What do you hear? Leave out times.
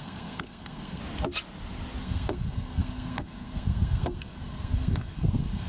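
ESEE Junglas machete chopping into a log.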